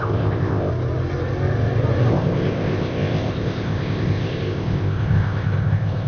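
Open-wheel dirt modified race cars running laps with engines at full throttle. The sound swells loudest a couple of seconds in as the cars pass close by, then settles back to a steady drone.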